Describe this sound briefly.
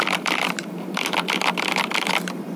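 Typing on an Epomaker TH66 mechanical keyboard fitted with factory-lubed Gateron Pro Brown tactile switches.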